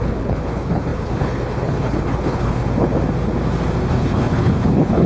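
Wind buffeting the microphone over the rush of water churned up alongside a party boat running at sea, with the boat's engine droning steadily underneath.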